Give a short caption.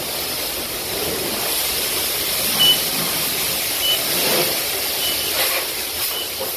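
Self-serve car wash pressure washer wand spraying water onto a car, a steady hiss.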